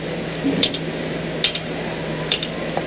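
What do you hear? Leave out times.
Soft-faced mallet tapping the upper flange of an aluminum angle strip held on a V-block.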